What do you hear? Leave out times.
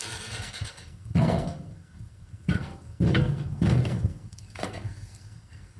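Split firewood knocked and clattered into a sheet-metal wood-burning stove, wood striking the thin metal body.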